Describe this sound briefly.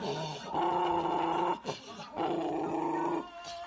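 Shiba Inu growling at its own reflection in a mirror, in about five long bouts with short breaks between them.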